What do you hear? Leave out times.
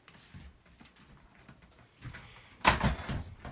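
Irregular rustling and soft knocks.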